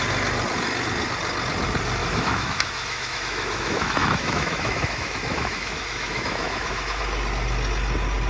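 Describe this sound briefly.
John Deere 8760 articulated tractor's diesel engine idling, with wind gusting on the microphone.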